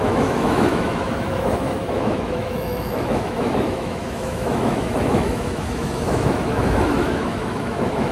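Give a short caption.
An N700A Shinkansen train running past on a nearby track.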